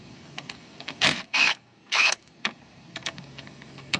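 Ridgid 18-volt cordless power tool run in three short bursts, a little over a second to about two seconds in, backing out the 13 mm bolts of a crankshaft pulley. Light metallic clicks come between the bursts.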